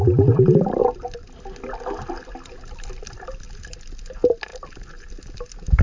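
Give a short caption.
Water gurgling and sloshing.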